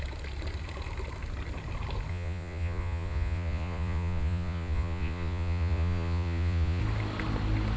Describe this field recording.
In the Temple Square, Fountain, Bird calls, Cicadas cry, Traffic Sound, Binaural recordings, Sony PCM D50